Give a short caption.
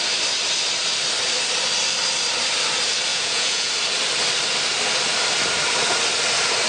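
Steady hiss of steam escaping around the cylinders of a Beyer Peacock NRZ class 16A Garratt steam locomotive.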